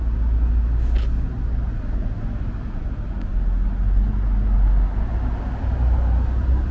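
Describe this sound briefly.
Road traffic.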